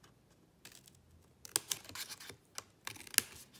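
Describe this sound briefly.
Small scissors snipping through two layers of folded designer series paper to cut triangle notches.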